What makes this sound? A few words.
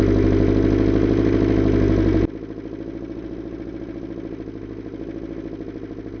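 car engine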